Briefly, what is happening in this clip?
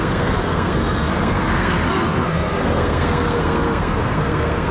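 Road traffic: cars and scooters passing, a steady rumble of engines and tyres.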